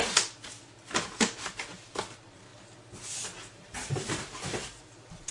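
Irregular clicks and knocks of a computer keyboard and mouse as a randomizer is being run, over a steady low hum.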